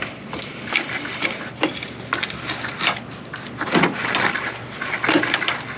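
New JT motorcycle drive chain clicking and clinking in irregular sharp clicks as it is fed around the sprockets, with the rear wheel turned by hand.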